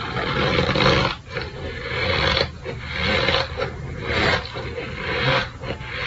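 A spoon digging into packed Argo cornstarch in its plastic tub, the powder squeaking and crunching as it is pressed. It comes as a run of rough strokes, each about a second long with short breaks between them.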